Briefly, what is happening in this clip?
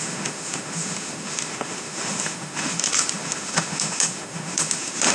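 A dog scrabbling and digging in crusty snow, its paws crunching and scratching.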